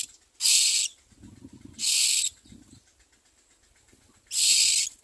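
Common myna nestlings giving harsh, hissing begging calls: four short bursts, each about half a second long, the begging of hungry chicks gaping for food.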